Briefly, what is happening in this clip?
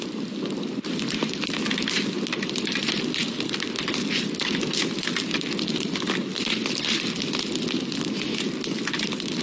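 Paper being handled and shifted on a desk.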